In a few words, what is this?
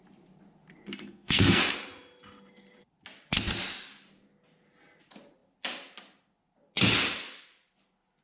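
nail gun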